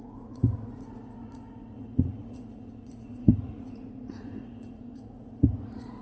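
Metal knitting needles clicking and ticking faintly as stitches are worked, with four dull thumps spaced through it, the third the loudest, over a steady low hum.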